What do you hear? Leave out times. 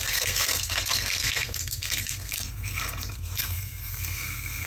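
Masking tape being peeled off the edge of watercolor paper.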